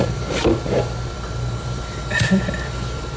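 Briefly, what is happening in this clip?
A few faint, sharp clicks and knocks of kitchen utensils against a bowl as epis (Haitian green seasoning) is added to pieces of blanched beef.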